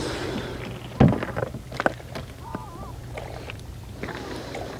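A sharp knock about a second in, then several lighter clicks and taps, with a short wavering bird call in between.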